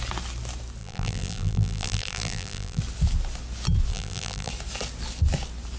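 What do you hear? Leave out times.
Silicone spatula folding flour into ladyfinger batter in a glass bowl: soft scrapes and swishes with scattered sharp taps against the bowl.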